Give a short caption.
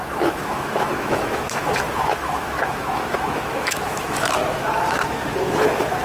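A person chewing fresh raw greens close to a clip-on microphone: irregular crisp crunches and wet mouth clicks.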